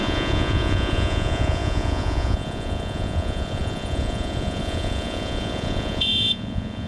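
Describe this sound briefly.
A long convoy of farm tractors passing close by, their diesel engines running steadily, with horns honking.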